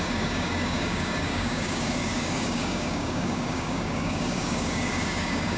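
Pen-style rotary tattoo machine running with a steady hum while it tattoos skin.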